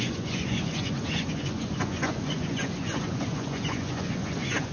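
A small flock of domestic ducks quacking, many short calls overlapping one another, over a steady low rumble.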